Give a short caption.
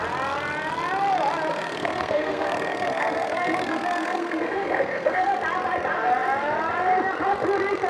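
Modified rice-tractor engines running hard as they race through a muddy paddy, with lively shouting voices over them.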